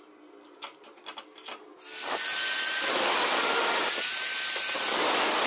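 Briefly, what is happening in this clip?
Power tool cutting into a steel flat bar held in a vise: two long runs of loud grinding.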